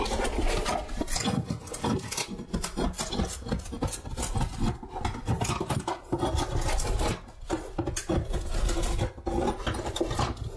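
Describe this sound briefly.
Tools scraping, rubbing and knocking on the wooden stairs, irregular and loud with many sharp knocks, as carpet and nails are stripped off the steps.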